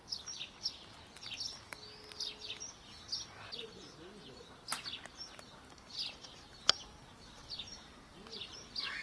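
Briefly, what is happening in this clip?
Small birds chirping repeatedly in short high bursts.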